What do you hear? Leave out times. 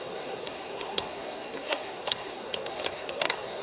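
A marking knife scratching along pine as the dovetail pins are scribed around the tails. It gives many irregular sharp ticks over a faint steady hiss.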